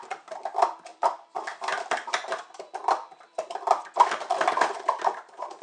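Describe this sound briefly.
Plastic sport-stacking cups clacking rapidly against each other and the mat as pyramids are stacked up and swept down, a fast run of clatter with a couple of brief pauses.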